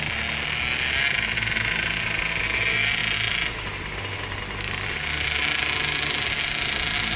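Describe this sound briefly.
Trail motorcycle engine running under way on a dirt trail, heard from the riding machine itself, its note swelling and easing several times with the throttle.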